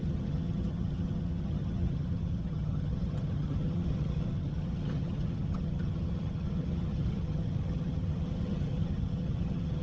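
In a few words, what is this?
car engine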